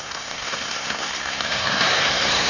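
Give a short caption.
Heart-shaped firework set piece burning, its ring of spark fountains hissing and crackling.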